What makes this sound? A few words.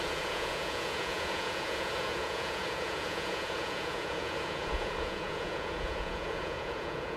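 firework fountain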